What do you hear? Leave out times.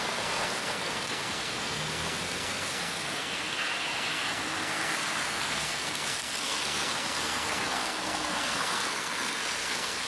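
Steady road traffic: a constant hiss of tyres with the low hum of passing engines rising and falling.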